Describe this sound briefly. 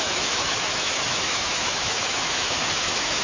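Tall waterfall's falling water making a loud, steady rush.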